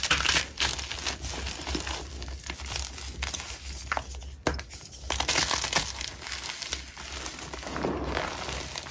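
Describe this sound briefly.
Blocks of gym chalk crushed and crumbled by hand into a heap of chalk powder: an irregular run of dry crunches and sharp crackles, with softer squeezing of loose powder in between.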